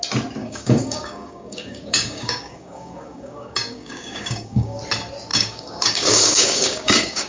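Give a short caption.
A metal fork clinking and scraping against a glass plate in short, irregular strokes.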